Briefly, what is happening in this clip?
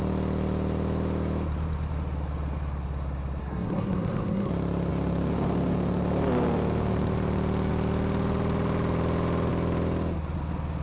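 Kawasaki W650 parallel-twin motorcycle engine running steadily under way, the engine note dipping briefly a few times as the throttle changes.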